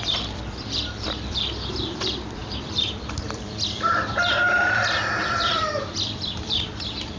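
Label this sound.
rooster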